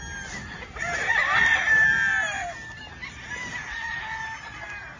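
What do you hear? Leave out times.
Gamefowl roosters crowing over and over in several bouts from pen to pen, with chickens clucking in between.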